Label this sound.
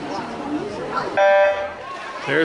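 starting horn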